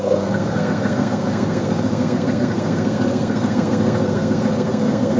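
Vintage Zyto mini lathe running, its motor and belt-driven spindle spinning the chuck with a steady hum.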